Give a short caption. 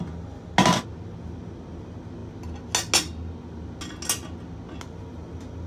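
TIG tack-welding a small sheet-steel box on a steel welding table: a few short, sharp metallic clinks.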